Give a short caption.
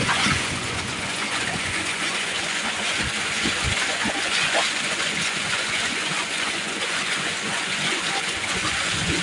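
Heavy stream of water pouring from a tubewell outlet pipe into a concrete tank, a steady rush with splashing as a sheep is washed in the water.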